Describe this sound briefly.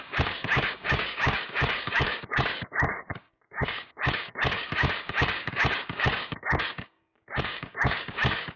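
Electric airsoft gun running off an 11.1 V LiPo, firing full-auto in four long bursts of rapid, evenly spaced shots with short pauses between them.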